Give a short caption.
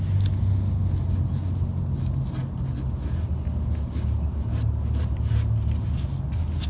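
A steady low rumble throughout, with many light clicks and rustles from gloved hands pressing fiberglass cloth and a small glue bottle onto a car's wheel arch.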